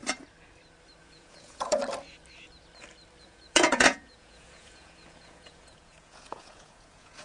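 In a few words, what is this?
pot lid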